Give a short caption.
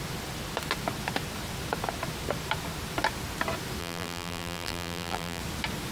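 Open wood fire crackling: sharp, irregularly spaced pops and snaps over a steady hiss.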